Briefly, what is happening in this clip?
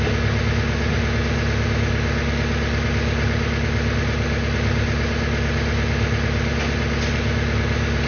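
Engine of the yellow loader carrying a Cat BU118 sweeper attachment, idling steadily.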